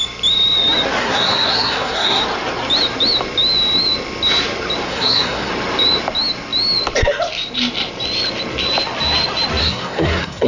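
An ear whistle: a woman pinches her nose shut with a tissue and forces air out through her ear, making a thin, high whistle that warbles in many short notes around one pitch. A steady noise lies beneath it, and a single sharp knock comes about seven seconds in.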